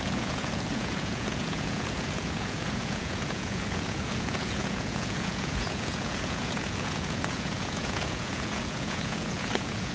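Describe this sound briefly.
Steady rain falling.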